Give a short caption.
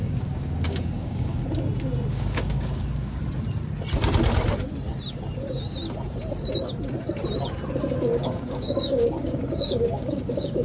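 Domestic pigeons cooing in a loft.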